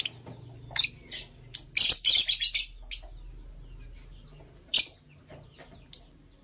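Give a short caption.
Blue lovebirds chattering.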